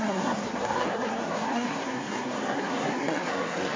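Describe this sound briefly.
Engines of several winged supermodified speedway cars lapping a dirt track together, a steady, loud, overlapping engine drone with no breaks.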